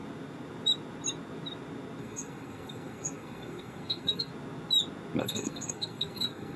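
Marker squeaking on a glass lightboard as letters are written: a scatter of short, high squeaks, irregular and bunching together in places.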